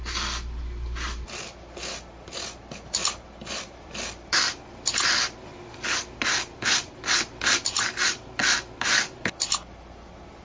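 A stiff hand brush scrubbed back and forth over a rough maple burl in quick, scratchy strokes, about two a second, cleaning loose dirt and debris off the wood. The scrubbing stops about nine and a half seconds in.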